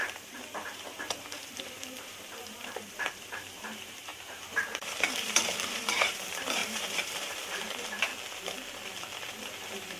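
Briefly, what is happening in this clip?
Goat brain pieces frying in hot oil in a kadai.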